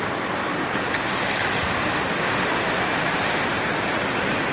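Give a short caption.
Steady, even outdoor rushing noise.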